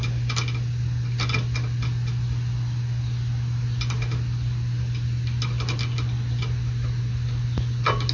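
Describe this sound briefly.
Ratcheting wrench clicking in short runs of quick ticks as a bolt is turned and tightened, with pauses between strokes.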